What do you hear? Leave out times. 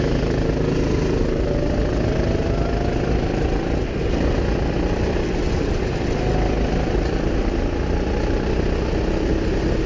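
Go-kart engine heard close up from on board, running hard under way, its note rising and falling over and over as the kart speeds up and slows.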